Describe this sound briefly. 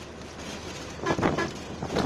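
A vehicle horn honking.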